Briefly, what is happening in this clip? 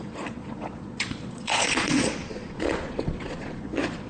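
Close-miked eating: wet chewing and small crunches throughout.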